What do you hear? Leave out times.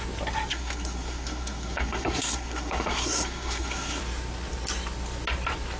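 Close-up eating sounds.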